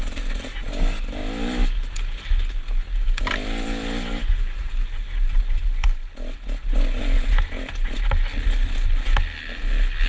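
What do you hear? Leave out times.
Dirt bike engine revving up and falling back again and again as the bike is ridden along a rough trail, over a steady low wind rumble on the camera's microphone. A few sharp knocks stand out.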